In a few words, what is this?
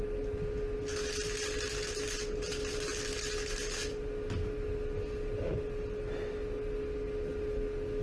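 Rubik's cube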